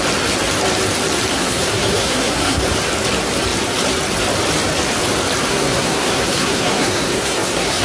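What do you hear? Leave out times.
Heavy rain pouring steadily onto a flooded concrete yard and leafy plants.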